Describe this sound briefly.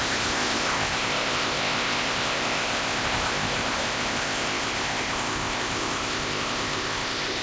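Steady rushing of a waterfall, a loud even hiss of falling water with no break.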